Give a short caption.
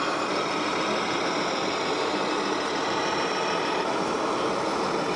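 Sound modules in electric RC model trucks playing a simulated diesel truck engine, running steadily at idle over the noise of a busy hall.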